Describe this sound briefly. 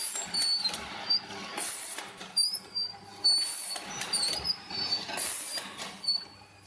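Small vertical sachet packing machine (HTL-400) running.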